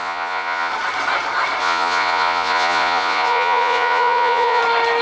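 G-scale model train rolling closer along the track, its wheels clicking over the rail joints and getting louder. About three and a half seconds in, the locomotive's sound unit blows one long, steady whistle.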